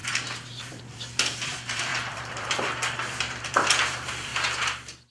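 Rustling and clattering handling noise with scattered knocks over a steady low hum, cutting off abruptly near the end.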